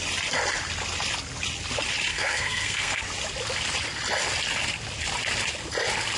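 Irregular splashing and sloshing of shallow muddy water as someone scoops and gropes in it by hand, a few short splashes every second or so.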